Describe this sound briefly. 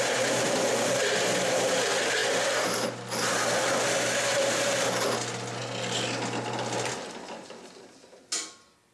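Drill press driving a large hole saw through 10-gauge steel plate, cutting all the way through into a groove already half cut: a steady motor hum under a harsh metal-cutting noise.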